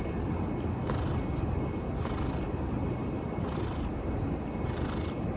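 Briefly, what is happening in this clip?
Domestic cat purring close to the microphone.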